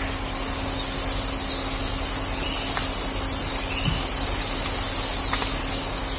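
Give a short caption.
Steady high-pitched drone of an insect chorus, with a faint low hum beneath it and a few faint bird calls.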